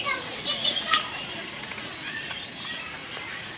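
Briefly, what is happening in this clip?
Young children's high-pitched voices.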